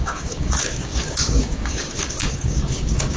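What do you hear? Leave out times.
Paper kaleidocycle being turned through its faces by hand: soft, irregular paper clicks and rustles as the folded tetrahedra flex at their hinges.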